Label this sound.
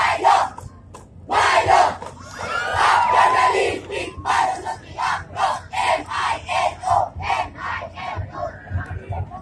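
cheer squad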